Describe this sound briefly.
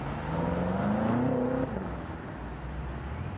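BMW M5 sedans, each with a 4.4-litre twin-turbo V8, accelerating past one after another. The engine note rises through the gears and drops briefly at each upshift, several times over.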